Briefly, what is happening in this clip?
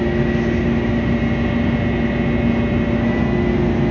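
A fire engine's motor and pump running steadily while supplying a hose line: a constant hum with a few held tones over a rushing noise.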